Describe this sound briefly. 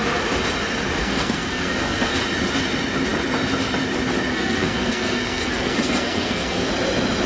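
An electric-hauled intermodal freight train of container wagons passes at speed.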